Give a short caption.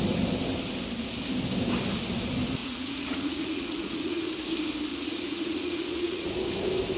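Steady rain falling.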